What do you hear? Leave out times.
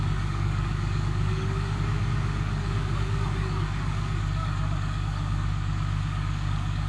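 Heavy construction machine's diesel engine running steadily at an even speed, with no revving or change.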